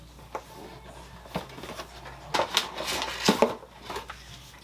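Packaging being handled: a plastic protein-shake pouch is pulled out of a cardboard box, with scattered taps and crinkling, busiest about two and a half seconds in.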